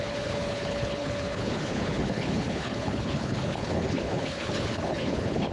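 A motorboat runs across choppy lake water, with wind buffeting the microphone. A steady engine whine runs for the first second and a half, then gives way to rushing water and small splashes against the hull.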